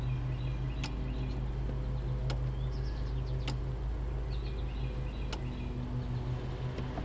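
An underhood relay on a 2003 Dodge Dakota clicking each time the fuel pump is switched on and off from a scan tool, a sharp single click every second or two, over a steady low hum. No fuel pump run is heard. The mechanic takes the clicking for the auto shutdown relay, which on Chryslers shares one driver with the fuel pump relay.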